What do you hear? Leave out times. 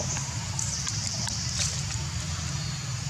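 Outdoor forest ambience.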